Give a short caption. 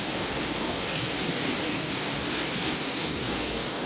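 Rushing river water: a steady rush that grows louder and brighter for most of the stretch.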